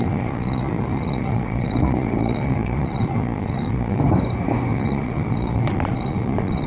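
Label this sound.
cricket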